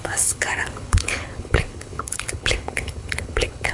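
A series of about ten sharp, irregular clicks and taps very close to the microphone, ASMR trigger sounds.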